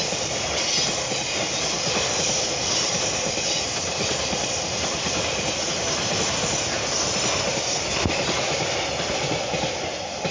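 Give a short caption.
A JR Freight container train's wagons rolling past on the rails: a steady, continuous rumble of wheels on track.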